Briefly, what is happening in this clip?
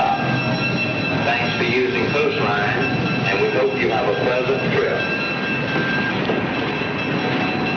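Passenger train at a station platform: wheels clattering and squealing as it runs in, with a murmur of voices.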